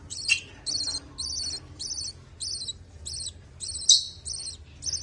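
Featherless hand-reared lovebird chick calling: a string of short, high chirps, about two to three a second.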